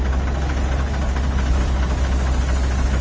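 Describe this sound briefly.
A JCB 205 tracked excavator's diesel engine runs with a steady low drone as the machine works its hydraulics, swinging and lifting a loaded bucket of rock.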